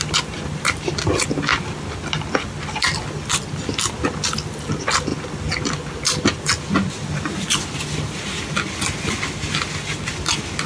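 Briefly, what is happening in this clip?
Chewing and biting a crispy breaded fried pork chop and rice.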